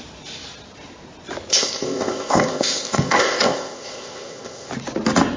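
A wooden-handled poking tool punched through a paper template into a cardboard box. It makes a handful of sharp pokes at irregular intervals, the loudest just after three seconds in.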